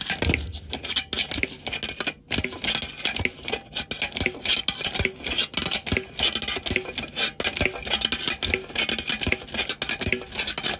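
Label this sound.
pipe crimper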